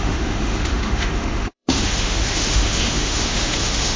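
Pork belly slices and hotdogs sizzling steadily on a Russell Hobbs electric grill plate. The sound breaks off for an instant just under two seconds in, then goes on.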